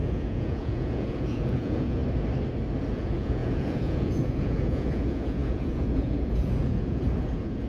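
Autorack freight cars rolling past on the rails: a steady rumble of wheels and car bodies.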